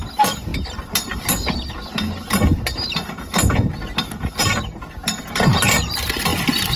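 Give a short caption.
A hand-operated water pump being worked by its long lever handle, squeaking and clanking repeatedly as it is stroked.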